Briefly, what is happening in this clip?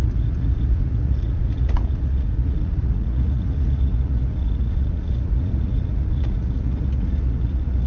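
Car driving along at a steady pace: an even, low road-and-engine rumble with no marked changes.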